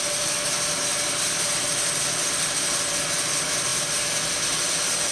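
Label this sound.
bandsaw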